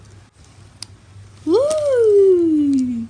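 A single sharp click, then a boy's long drawn-out 'ooh' that rises briefly and slides down in pitch over about a second and a half, as a light-up ball toy comes on.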